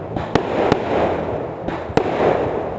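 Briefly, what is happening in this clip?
Consumer aerial fireworks going off.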